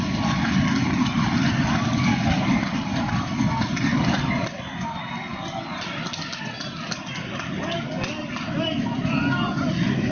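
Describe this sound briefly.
Crowd of spectators at a rugby league ground.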